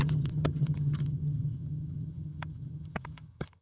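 A low hum that starts suddenly and fades away over about three and a half seconds, with scattered clicks through it.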